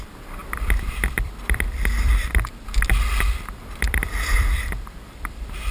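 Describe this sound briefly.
Skis swishing through fresh powder snow turn after turn.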